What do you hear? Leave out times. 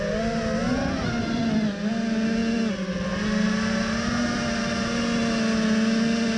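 FPV quadcopter's electric motors and propellers whining.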